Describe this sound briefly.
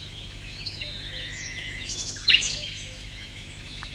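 Small birds singing and chirping in clusters of quick calls and trills, with a faint steady low hum underneath.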